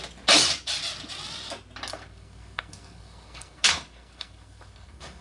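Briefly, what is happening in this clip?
Cordless drill-driver spinning screws out of a scooter's plastic front cowl in several short runs, with many sharp clicks and knocks of screws and plastic between them.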